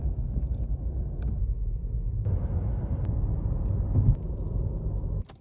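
Steady low rumble of road and engine noise inside a car's cabin while driving on a motorway. It cuts off suddenly near the end.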